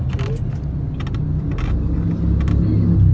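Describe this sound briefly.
Low engine and road rumble of a bus, heard from inside while it drives through city streets.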